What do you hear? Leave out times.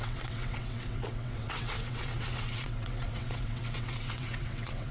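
Nori seaweed sheet crinkling and crackling under the fingers as a sushi roll is pressed and rolled by hand.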